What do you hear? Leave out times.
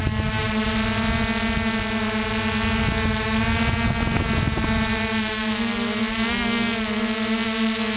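Radio-controlled helicopter's motor and rotor heard from its onboard camera.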